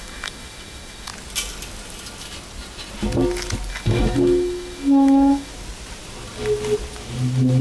Sasino, summerhouse at Malinowa Road, backyard - foot and cast-iron lid
a short composition for a foot scraping concrete dust and a cast-iron lid of a water well.